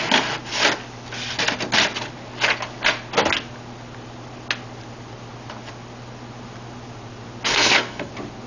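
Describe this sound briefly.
Inkjet printer printing a page.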